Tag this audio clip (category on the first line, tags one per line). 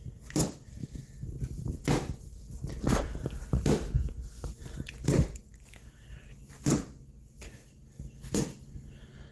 Sound effects > Human sounds and actions
fight
glove
hit
foley
Phone-recording
boxing-glove
boxing